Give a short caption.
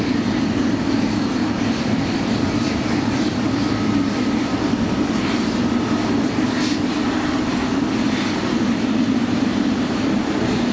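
The twin GE90 turbofans of a Boeing 777F freighter run at taxi idle with a steady, even engine noise that does not rise or fall.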